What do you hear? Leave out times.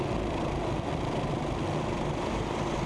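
Go-kart engine running hard at racing speed close to the microphone, with other karts' engines around it and heavy wind buffeting on the microphone.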